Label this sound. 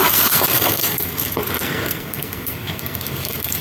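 plastic film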